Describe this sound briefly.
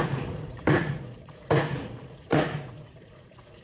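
Electrolux LAC09 top-load washing machine with water running and sloshing in its tub, broken by a string of sharp, irregular knocks, some in quick runs of three or four.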